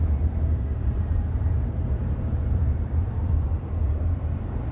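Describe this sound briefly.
Steady low rumble with a light hiss above it: the background noise of a large indoor hall heard on a walking camera.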